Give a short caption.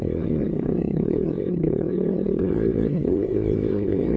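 Yamaha YZ250F's single-cylinder four-stroke engine running hard under load, its revs rising and falling as the motocross bike is ridden, with scattered knocks and rattles from the bike over rough ground.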